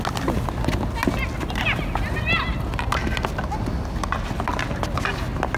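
Field hockey sticks striking balls on artificial turf: sharp, scattered clacks, the loudest about a second in and again near five seconds in. Distant players' voices call out about two to three seconds in.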